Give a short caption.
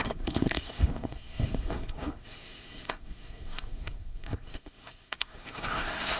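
Hand-cranked ice auger drilling a hole through river ice.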